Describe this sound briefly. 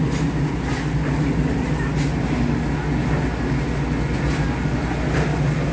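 Portable concrete mixer running steadily, its engine making a continuous low drone as the drum turns, with scattered clinks.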